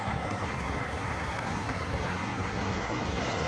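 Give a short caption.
Freightliner heavy wrecker running with road and traffic noise as it moves along the roadside carrying a damaged arrow-board sign on its boom.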